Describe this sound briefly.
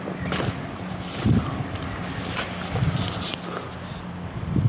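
Bushwhacking through dense undergrowth: leaves and branches rustling and brushing against a handheld camera, with footsteps and twigs cracking in irregular sharp clicks.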